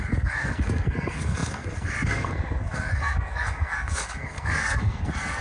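Crows cawing repeatedly, with short calls every second or so, over a low rumbling background.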